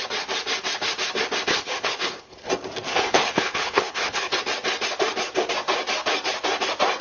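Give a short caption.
A small strip of wood rubbed back and forth by hand on a sheet of sandpaper laid flat, a rasping stroke with each pass.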